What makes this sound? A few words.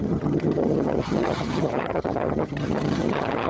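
wind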